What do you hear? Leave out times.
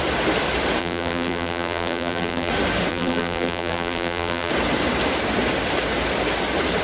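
Wooden water-lifting bucket wheel turning, its buckets pouring and splashing water in a continuous, steady rush.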